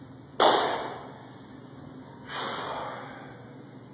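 A weightlifter's sharp, forceful breaths as he sets up under a loaded barbell for a front squat: one loud sudden exhale about half a second in, then a softer one about two seconds later.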